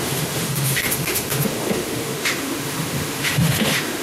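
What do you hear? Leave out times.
Light scattered taps and clicks of kittens moving and playing on furniture and mats, over quiet room tone with a faint low hum.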